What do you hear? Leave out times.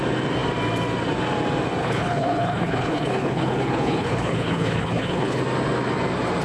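A 4x4's front-mounted winch whining steadily as it hauls the vehicle through deep mud, with the engine running underneath.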